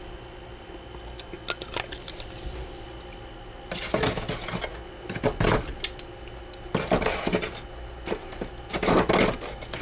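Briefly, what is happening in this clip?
Freezer frost crunching as it is scraped loose from the walls of a frosted-up mini freezer and bitten into.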